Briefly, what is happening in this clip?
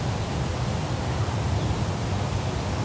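Open-air ambience.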